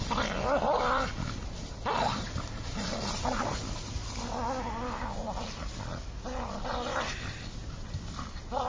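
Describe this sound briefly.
A Kerry Blue Terrier and a Soft-coated Wheaten Terrier play-fighting in dry leaves.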